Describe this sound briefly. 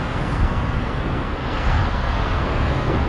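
Steady low rumble of vehicle noise.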